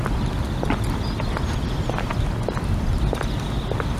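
Footsteps on a paved promenade, about two to three short clicks a second, over a low steady rumble.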